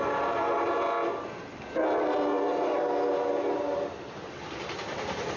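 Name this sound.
train horn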